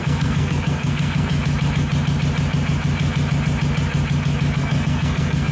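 Kawasaki quad (ATV) engine running at a steady idle with an even, rapid pulsing beat; the machine that would not start is now running.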